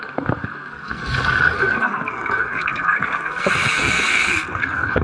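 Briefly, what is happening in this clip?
Scuba diver breathing underwater through a regulator.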